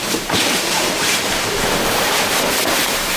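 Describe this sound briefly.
Two sharp knocks in quick succession.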